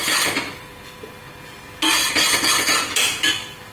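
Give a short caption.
Chopsticks stirring quickly in a stainless steel pot, clinking and scraping against the metal in a steady rhythm as tapioca starch thickens in boiling sugar syrup.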